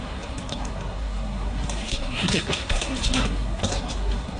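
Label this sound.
keyboard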